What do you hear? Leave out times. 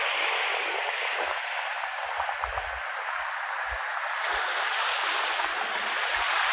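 Surf washing up on a sandy beach, rising and falling in three slow swells.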